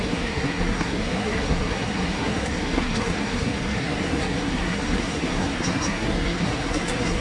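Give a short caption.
Steady cabin noise inside a Boeing 787 airliner taxiing: engine and air-conditioning hum with a few steady low tones under an even rush.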